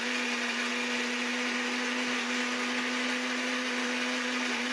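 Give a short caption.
Electric mixer grinder's motor running steadily at full speed, grinding soaked dried red chillies with a little water into a paste in its steel jar. A steady hum over the whir of the chopping.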